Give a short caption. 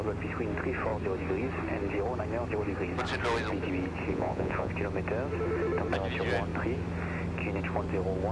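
Steady drone of a Robin DR400's single piston engine and propeller in cruise, heard from inside the cockpit, under almost continuous talking.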